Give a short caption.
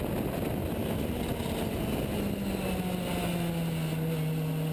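Juno SSE race car's Honda Type R four-cylinder engine at high revs, heard from inside the cockpit under heavy wind and road noise.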